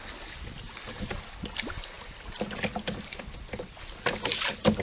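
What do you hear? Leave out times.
Irregular clicks and knocks of a fishing rod and spinning reel being handled on a plastic sit-on-top kayak, over a low rumble of wind on the microphone.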